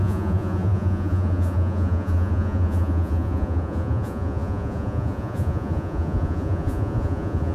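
Large truck's diesel engine pulling hard up a steep grade, a steady low drone heard from the cab through a slightly open window. The exhaust is stock, so the note is fairly mild.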